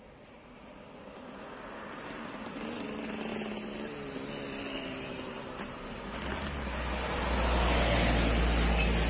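Diesel engine of a loaded Hino 500-series truck coming up through a curve, growing steadily louder. It passes close by about seven and a half seconds in with a deep, heavy rumble and tyre noise.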